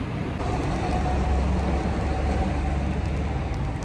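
City street traffic noise, with a vehicle's low engine rumble swelling through the middle.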